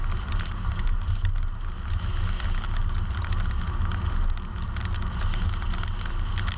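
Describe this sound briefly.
A car driving on a rain-soaked road, heard from outside the car by its front wheel.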